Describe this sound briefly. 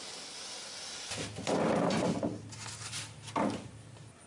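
Hand-tool work on a bench: a tape measure, and a utility knife scoring rigid foam board along a metal straightedge. Scattered clicks and knocks.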